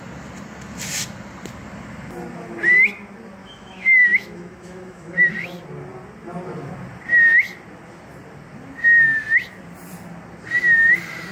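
A person whistling six short, breathy notes one to two seconds apart, each one ending with a quick upward flick in pitch.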